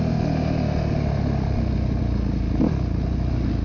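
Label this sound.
ATV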